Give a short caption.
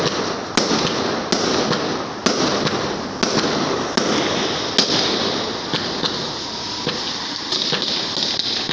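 Fireworks display going off: a dense, steady crackle of bursting aerial fireworks, broken by many sharp bangs.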